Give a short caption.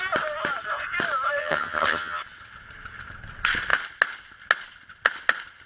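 Sustained small-arms gunfire: many sharp shots, irregular and at times in quick strings.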